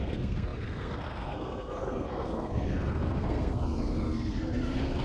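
Yamaha Ténéré parallel-twin engine breathing through a MIVV Dakar aftermarket exhaust, running on the move with wind noise on the microphone. It gets louder about halfway through as the engine pitch climbs.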